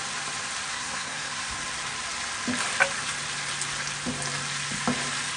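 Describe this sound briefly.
Onion-tomato masala paste with freshly added ground spices sizzling in a frying pan.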